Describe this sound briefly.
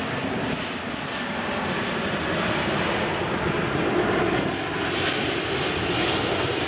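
Jet engines of a twin-engine airliner on final approach with gear down, flying low overhead, a steady jet noise with a sweeping whistle as it passes.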